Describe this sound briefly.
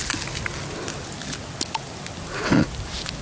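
Bare foot shifting in wet mud and pebbles at the water's edge, with faint scattered crackles.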